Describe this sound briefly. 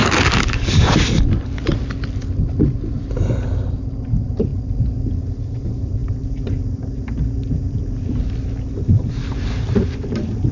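Close handling noise.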